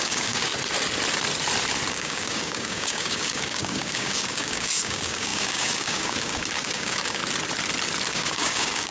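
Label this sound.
plastic packet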